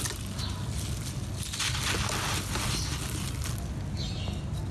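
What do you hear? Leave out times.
Dry, grainy sand-dirt blocks crushed by hand: gritty crunching and a hissing trickle of loose sand pouring through the fingers, in repeated bouts, with a few sharp cracks as chunks snap. A steady low rumble runs underneath.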